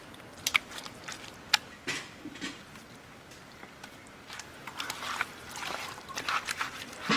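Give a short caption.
Hands squishing and slapping as they rub a thick, wet masala paste into raw chicken pieces in a pot.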